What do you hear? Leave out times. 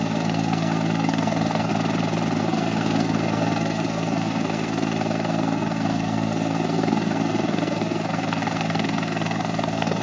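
Rescue helicopter running on the ground with its turbines and rotor turning.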